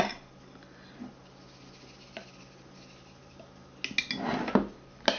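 A spoon scraping and knocking in a glass jar as sugar is scooped out, with a cluster of scrapes about four seconds in and a couple of sharp taps after it. Before that, a few seconds of quiet with only a faint low hum.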